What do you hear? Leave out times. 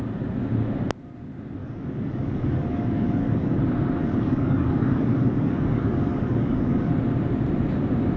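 Car in motion heard from inside the cabin.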